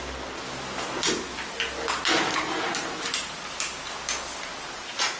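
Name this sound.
knife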